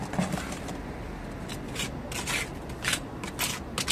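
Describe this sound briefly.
Scattered light scrapes and clicks of hand plastering: mortar being pressed and smoothed into a pitted masonry wall with the fingers and a small spatula, and scooped from a plastic bucket.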